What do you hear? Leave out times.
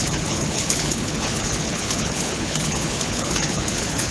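Rain falling steadily: an even hiss with many small drop ticks scattered through it.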